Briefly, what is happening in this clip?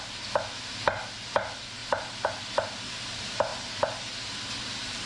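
Knife chopping on a cutting board as a white onion is finely diced.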